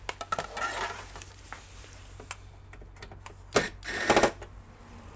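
Hard plastic clicking and clattering as a small plastic cover is handled, with a brief scrape a little over half a second in, then a sharp knock about three and a half seconds in and a short loud rattle just after it.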